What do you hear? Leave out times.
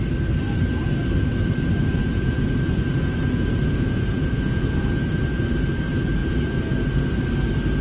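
Steady cabin noise inside an Airbus A320-family jet airliner climbing after takeoff: a deep rumble of engines and airflow, with a thin engine whine above it that slowly rises in pitch.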